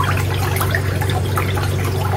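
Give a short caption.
Pedicure foot bath running: a steady low hum with faint water sounds that holds evenly throughout.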